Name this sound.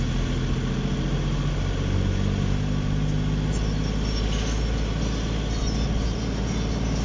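vehicle engine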